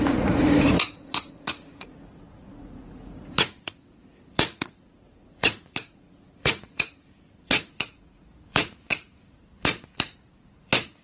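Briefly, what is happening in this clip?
Short sledgehammer striking a steel round rod laid across a steel strap hinge on a sand-filled leather bag, cold-bending the hinge leaf to a radius.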